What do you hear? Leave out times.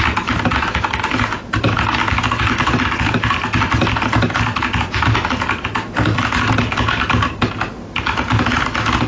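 Keychron K2 mechanical keyboard being typed on fast and continuously: a dense stream of keystrokes broken by a few short pauses.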